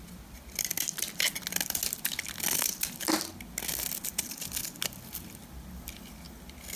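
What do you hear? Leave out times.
Utility knife blade shaving thin flakes off a bar of dried soap: crisp scraping crackles in repeated strokes, with short pauses between strokes.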